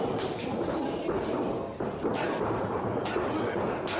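Thuds of wrestlers' bodies and feet hitting the ring canvas, several sharp impacts over a steady background of spectators' voices in a hall.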